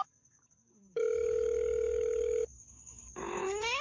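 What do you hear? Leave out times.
Telephone keypad tones, about six quick beeps, as the cat's face is poked like a dial pad.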